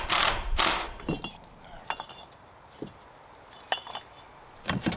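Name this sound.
hand tool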